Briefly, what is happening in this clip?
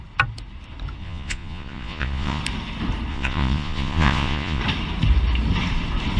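Explosive cutting charges firing on a steel water tower's legs.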